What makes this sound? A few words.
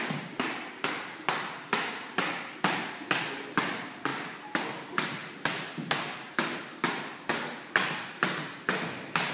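jump rope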